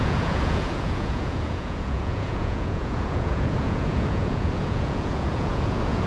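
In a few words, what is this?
sea waves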